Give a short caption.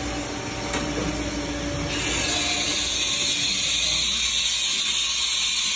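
Haas VF-0 CNC vertical mill running, a steady low mechanical hum.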